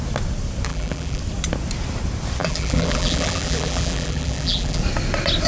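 Open-air ambience: a few short, high bird chirps and scattered light clicks over a low, steady background noise.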